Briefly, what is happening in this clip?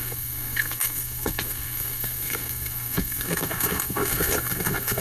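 An ink pad is tapped repeatedly onto a rubber stamp.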